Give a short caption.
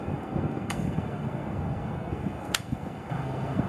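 Steady low rumble of airliner jet engines.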